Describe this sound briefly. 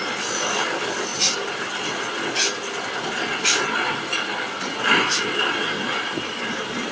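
Automatic bottle filling machine running: a steady mechanical hum from the conveyor and drive.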